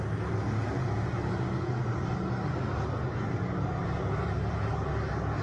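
Loud, steady drone of a race vehicle's engine held at an even pitch, with no revving up or down.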